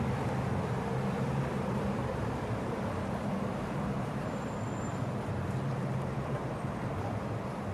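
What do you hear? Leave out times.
Steady low rumble of urban road traffic and engines.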